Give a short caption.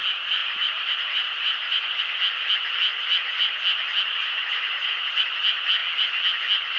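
A dense chorus of many frogs calling at once.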